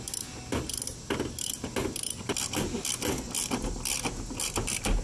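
Hand socket ratchet clicking in quick, uneven runs as it is worked back and forth, tightening the set screw inside a pool ladder's deck anchor.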